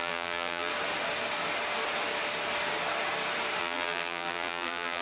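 Vacuum cleaner running steadily, a constant rushing hum with a faint steady whine.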